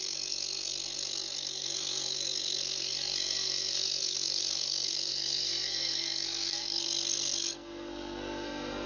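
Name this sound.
bench grinder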